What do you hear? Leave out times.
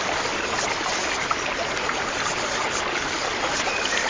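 Steady rushing of running water, like a stream.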